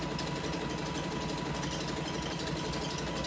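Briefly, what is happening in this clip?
Singer Fitline 6280 electric sewing machine starting up and sewing a double zigzag at full stitch length.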